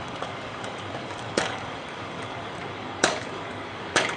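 Popcorn kernels popping in hot oil inside an aluminium beer can on a gas burner: three loud, sharp pops, then one more about a second later, with a few fainter ticks over a steady hiss.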